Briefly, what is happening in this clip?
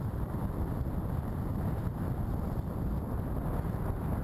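Steady wind rumble buffeting the microphone, with water rushing and splashing past the hull of a HOOT sailing dinghy moving fast through choppy waves.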